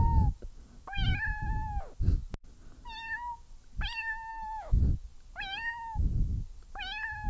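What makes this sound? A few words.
cat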